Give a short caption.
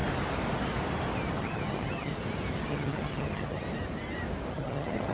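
Sea waves washing onto a shore.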